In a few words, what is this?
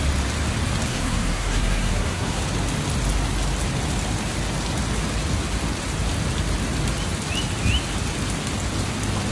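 rain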